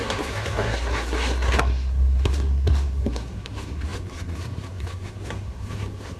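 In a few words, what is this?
shaving brush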